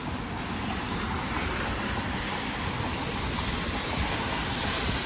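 Steady hiss of rain on wet pavement, with wind buffeting the microphone in an uneven low rumble. The hiss grows louder from about one and a half seconds in.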